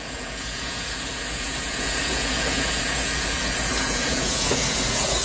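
Brazing torch flame hissing steadily as it heats a copper refrigerant line joint at the expansion valve on a freezer evaporator coil. It gets a little louder about two seconds in.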